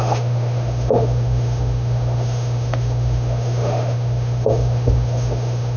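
2 mm cotton macrame cords rustling and dragging against each other as clove hitch knots are pulled tight. Two brief sharper sounds come about a second in and at about four and a half seconds.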